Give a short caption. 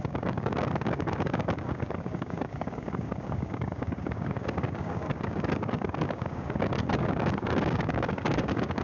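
Steady road rumble and wind noise of a moving vehicle, with air buffeting the microphone.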